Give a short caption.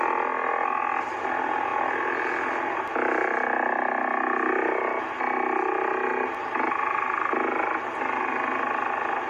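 Warbling signal coming through the speaker of an ICOM IC-720A HF transceiver tuned to the 27 MHz band in lower sideband.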